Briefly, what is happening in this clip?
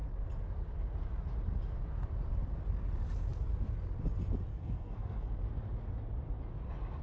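Wind buffeting the microphone in a steady low rumble, with a few faint ticks above it.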